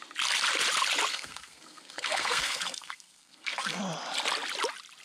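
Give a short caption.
Stream water splashing and sloshing in repeated bursts as a landing net holding a trout is worked in the shallows.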